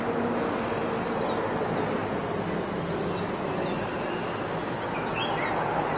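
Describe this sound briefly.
Distant EMD WDP4D diesel locomotive's two-stroke V16 engine working hard up a gradient.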